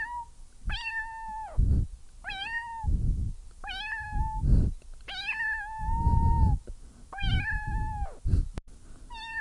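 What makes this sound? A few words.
cat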